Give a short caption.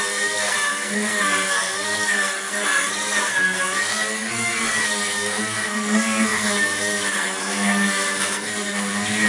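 Angle grinder with a wire brush running steadily against a rusty steel sheet, scrubbing off the rust. Its motor whine wavers slightly in pitch as the brush is pressed and moved over the metal.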